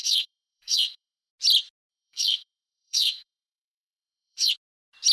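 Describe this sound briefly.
Young Eurasian tree sparrow begging calls.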